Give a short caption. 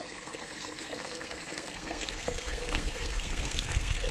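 Spring water pouring from a small collecting trough into a shallow stony pool, a steady splashing rush.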